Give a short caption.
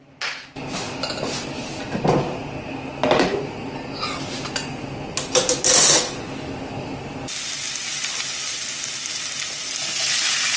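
A few loud knocks and clinks of cookware.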